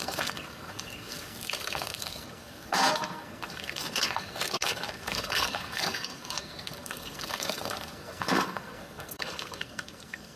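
Soya chunks being washed and squeezed by hand in water in a stainless-steel bowl: water sloshing and dripping in irregular bursts, a few of them louder.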